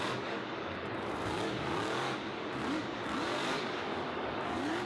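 Monster truck's supercharged V8 engine revving hard, the throttle blipped up and down over and over, roughly every two-thirds of a second, to hold the truck balanced standing on its rear wheels.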